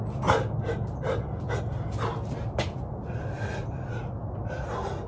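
A man breathing hard in quick, noisy pants, about two a second and then slower and fainter, out of breath from a set of burpees.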